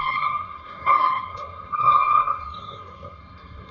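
An animal calling: three drawn-out, pitched calls about a second apart, each bending slightly in pitch, the third the longest.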